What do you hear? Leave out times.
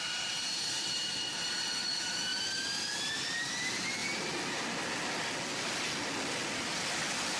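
Jet turbine engine whine that spools up with its pitch rising, giving way to a loud rush of jet thrust that sweeps down in pitch.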